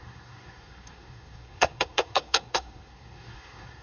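Eastern chipmunk giving a quick run of six sharp chirps, each sliding down in pitch, a little under two seconds in.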